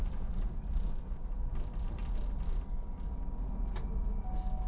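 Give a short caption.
Low running rumble of a Solaris Urbino 12 city bus heard from inside, with rattles from the body.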